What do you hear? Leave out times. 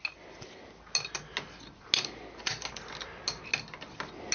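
Sharp metal-on-metal clicks and clinks from a spanner on the T-bolt clamping nuts and hands working a steel machine vise.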